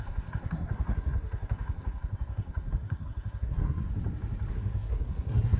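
Motorcycle engine running as the bike rides along a dirt road: a steady, fast low pulsing with light rattles over it, a little louder near the end.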